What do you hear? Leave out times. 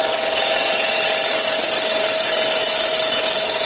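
Manual milling machine running a fly cutter across a cast iron exhaust manifold flange on a finish pass: a steady mechanical drone with a whine.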